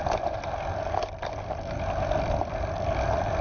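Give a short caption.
Mountain bike riding along a dirt and gravel track: a steady hum and rumble from the tyres on the ground, with many small knocks and rattles from the bumpy surface.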